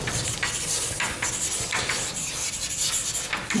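Chalk writing on a blackboard: faint scratches and short taps as a formula is written out.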